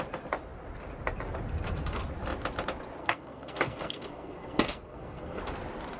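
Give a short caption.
Irregular knocks, clicks and clatter of deck gear on a small sailing yacht as the crew work at the bow while weighing anchor, over a steady low rumble.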